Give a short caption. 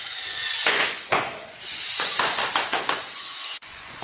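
Laminate floor planks being laid and fitted: repeated scraping as planks slide over the floor and underlay, with sharp knocks and taps as their edges are locked together.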